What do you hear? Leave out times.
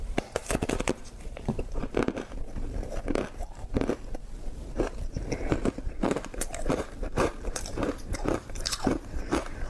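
Hard ice coated in matcha powder being bitten and chewed.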